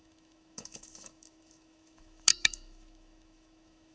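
A few faint scratches, then two sharp clicks in quick succession about two and a half seconds in, over a steady faint hum.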